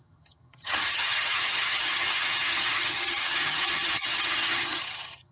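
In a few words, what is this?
power tool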